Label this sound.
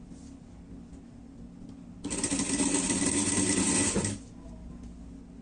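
sewing machine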